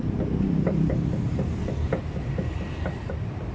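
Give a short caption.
Wooden pestle pounding in a clay mortar.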